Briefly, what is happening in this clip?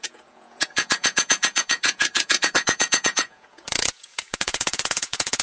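Hammer blows on red-hot steel over a steel anvil block, in fast runs broken by short pauses, the steel ringing with each strike.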